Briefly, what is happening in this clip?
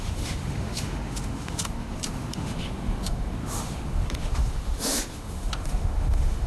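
Close-miked mouth sounds of eating crisp pan-grilled mackerel and rice: many short wet clicks and crunches of chewing.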